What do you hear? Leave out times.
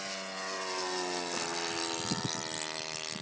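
O.S. 52 four-stroke glow engine of an RC model plane flying a pass.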